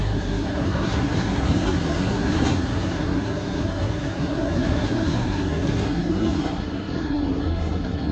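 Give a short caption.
Alexander Dennis Enviro200 single-deck bus heard from inside the passenger saloon.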